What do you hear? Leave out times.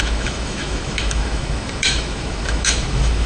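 Scattered sharp clicks and ticks.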